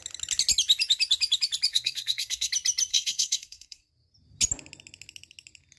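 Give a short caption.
Female lovebird singing its ngekek: shrill, very fast chattering trills in several bouts.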